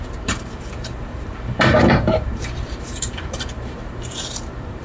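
Scissors cutting cardboard: a few quiet snips and scrapes, the loudest lasting about half a second about two seconds in.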